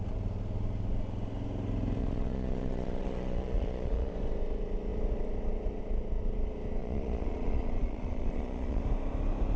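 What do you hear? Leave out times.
Motorcycle engine running under way, its note rising and falling several times with the throttle, over a heavy low rumble of wind on the microphone.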